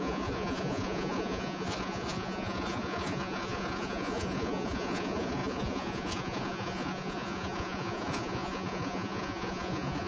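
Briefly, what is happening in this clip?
CNC lathe running, turning a metal bar under coolant with a steady mechanical whir and spray hiss.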